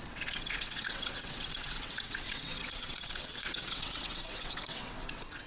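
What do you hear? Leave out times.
Beet juice streaming and dripping through a metal mesh sieve, with many small wet clicks as the pulp in a mesh straining bag is squeezed by hand.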